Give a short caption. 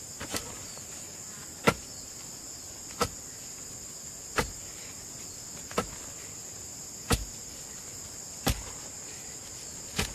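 Steady, high-pitched chorus of insects.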